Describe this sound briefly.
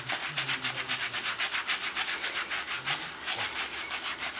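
Hands being scrubbed hard, skin rubbed with fast, steady back-and-forth rasping strokes.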